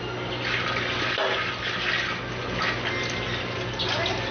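A pan of squid and eggplant frying on the stove, with a few sharp clicks over it. The loudest click comes about one and a half seconds in.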